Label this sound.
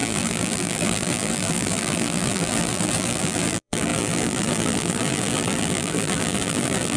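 aircraft engine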